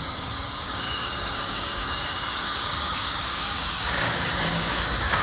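Cordless drill running steadily as it works into the plywood end wall; its motor whine steps up in pitch about half a second in, and a short, loud, high squeal comes near the end.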